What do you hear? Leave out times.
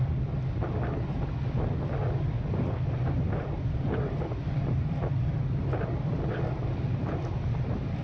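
Wind buffeting the microphone of a handlebar-mounted camera on a road bicycle moving at about 38 km/h: a steady, loud low rumble.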